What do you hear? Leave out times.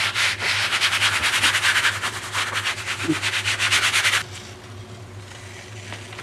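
Brisk hand rubbing on the back of a sheet of printmaking paper laid over a gel printing plate, burnishing it to pull the print.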